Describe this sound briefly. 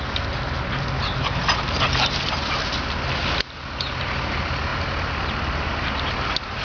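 Dogs at play.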